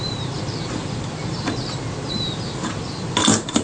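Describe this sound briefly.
Small metal clicks and clinks of a spanner working a camera's shutter retainer ring loose.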